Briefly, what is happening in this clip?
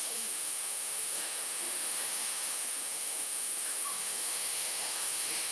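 Outdoor ambience: a steady high hiss with faint, distant voices underneath.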